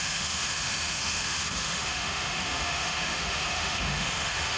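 Steady rushing noise with a low rumble from a running workshop machine fan, such as a laser cutter's air extraction, holding an even level throughout.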